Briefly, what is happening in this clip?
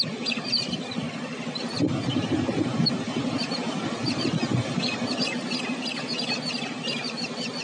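Babblers chattering in short, high, squeaky calls, repeated throughout, over a steady low hum.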